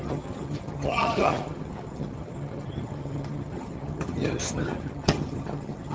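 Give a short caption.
Players shouting across an outdoor football pitch, with a few sharp thuds of the ball being kicked.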